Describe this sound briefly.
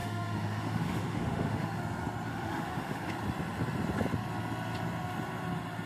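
Kubota M6040 tractor's four-cylinder diesel engine running steadily under load as it works the field, with a wavering whine above the engine note.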